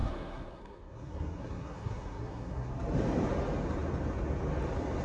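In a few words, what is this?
car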